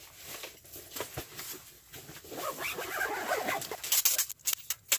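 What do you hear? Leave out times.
A backpack being handled and packed.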